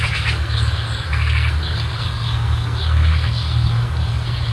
a group of birds occupying a bunch of bushes nearby.
Poznan, Poland, 1 November 2014